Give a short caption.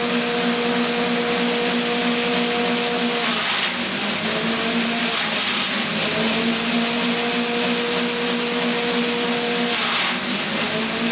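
Small petrol engine driving a grass chopper (forage cutter), running fast with a steady hum and a high whine from the spinning cutter.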